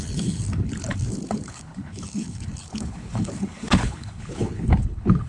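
Wind buffeting the microphone and water lapping against a small boat, with scattered small splashes and knocks. The splashing grows busier near the end as the hooked trout thrashes at the surface beside the landing net.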